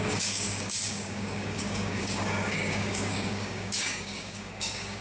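A thin plastic bag crinkling in several short rustles as pea eggplants are plucked from their stalks and handled over it, over a steady low hum.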